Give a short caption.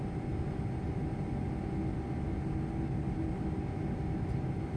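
Steady cabin noise inside a Boeing 787-9 airliner taxiing after landing: a low, even rumble of the engines at idle and the air-conditioning.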